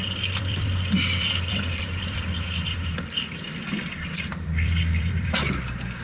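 Fishing reel being wound in against a fish on the line, with light ticking from the reel and a low hum that comes and goes; a sharp click about five seconds in.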